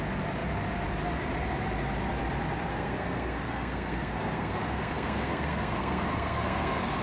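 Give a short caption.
Go-karts running around an indoor track, their motor pitch slowly rising and falling as the karts speed up and slow down through the circuit.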